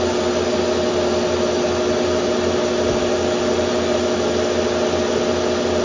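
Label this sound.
welding arc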